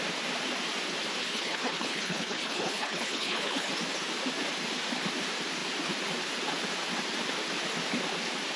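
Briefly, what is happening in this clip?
Steady rush of flowing river water.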